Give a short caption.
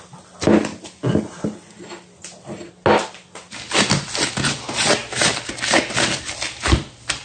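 Soft yeast dough being kneaded by hand in a glass bowl: irregular soft knocks and squishes against the bowl.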